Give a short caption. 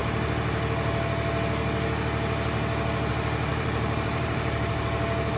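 Mobile car-body baler's engine and hydraulic system running steadily as its grab arm moves a scrap car shell, a constant drone with a few steady whining tones.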